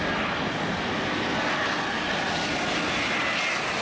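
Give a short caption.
Jet engines of a Vietnam Airlines Airbus A350, Rolls-Royce Trent XWB turbofans, on final approach with the landing gear down, passing low overhead.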